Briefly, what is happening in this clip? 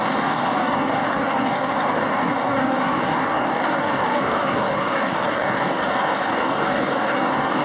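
Small boat motor running steadily as the boat moves along the river.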